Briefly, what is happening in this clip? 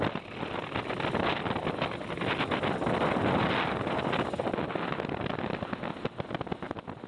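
Wind buffeting the microphone on the deck of a sailboat, a steady rushing full of constant crackle.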